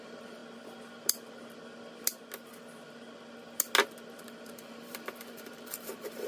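Tile nippers snapping through penny tiles: several sharp cracks over the first four seconds, the loudest about four seconds in. Lighter clicks of the cut tile pieces being handled and set down follow near the end.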